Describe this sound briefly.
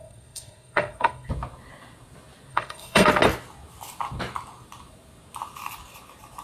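Scattered knocks and clinks of glassware being handled on a glass-topped table.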